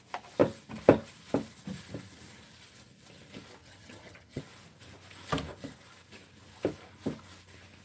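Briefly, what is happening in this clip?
Hands mixing wet pancake batter in a glass bowl, with scattered light clicks and knocks from handling the bowl, oil bottle and frying pan.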